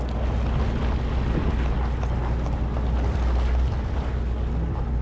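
Steady low rumble of a large fishing boat's engine, under an even rushing noise.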